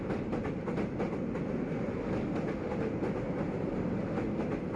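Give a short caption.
Freight wagons rolling past on a downhill grade: a steady rumble of steel wheels on rail, with rapid clattering as the wheels pass over the rail joints.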